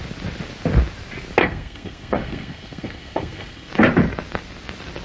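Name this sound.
rifle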